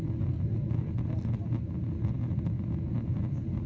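Steady low rumble of an airliner cabin in flight, the engines and rushing airflow heard from a window seat during the descent to land.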